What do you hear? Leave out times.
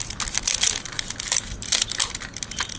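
A 3x3 Rubik's cube being turned quickly by hand during a solve.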